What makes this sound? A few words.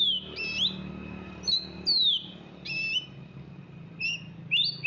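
magpie-robin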